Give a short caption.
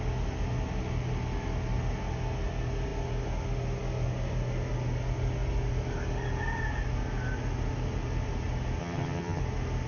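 Mobile crane's diesel engine running with a steady low drone while it hoists a precast concrete bridge girder.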